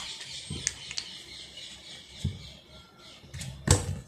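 Fingers picking at and peeling the seal off the mouth of a plastic capsule bottle: faint scratching and small clicks, with one sharp click about four seconds in.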